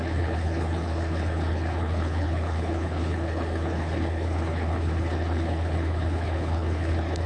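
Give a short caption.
Nail-curing lamp running with a steady low hum.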